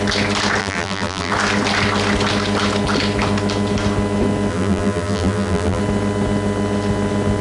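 Scattered applause from a small audience, thinning out and stopping about three to four seconds in, over a steady low hum.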